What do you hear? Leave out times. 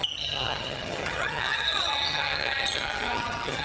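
Basketball game in a gym: a ball bouncing on the hardwood court, sneakers squeaking, and players and spectators calling out, all echoing in the large hall.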